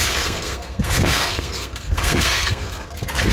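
Trampoline mat thudding as a person bounces on it, three landings about a second apart.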